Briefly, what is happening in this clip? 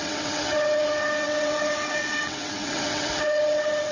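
CNC router spindle whining steadily as its bit carves a relief pattern into a wooden board, with a hiss of cutting noise. The sound swells and eases again and again as the bit moves through the wood.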